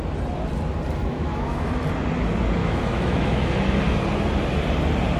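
Steady low engine rumble, with a faint hum, from a ferry lying at the pier, under an even hiss of waterfront ambience that grows a little louder about one and a half seconds in.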